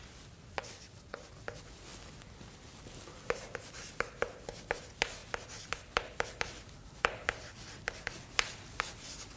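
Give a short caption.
Chalk writing on a blackboard: a faint, steady run of short taps and scratches as letters and symbols are chalked out.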